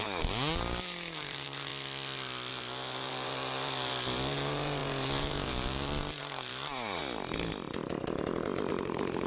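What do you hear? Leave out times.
Gas chainsaw running at high revs, cutting through wood; several times the engine drops toward idle and revs back up.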